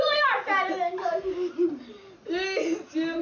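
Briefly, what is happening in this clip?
Boys' voices shouting and calling out excitedly during a game. There are sharp slaps among them.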